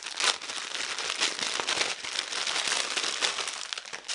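Clear plastic film and plastic wrapping on a rolled diamond painting canvas crinkling and crackling as hands unroll and handle it, in a continuous irregular run of small crackles.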